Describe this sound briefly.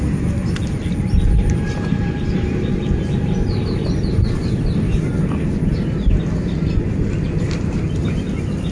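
Rural outdoor ambience: a steady low background rumble with scattered bird chirps and calls, a faint steady high insect hum, and a few dull knocks.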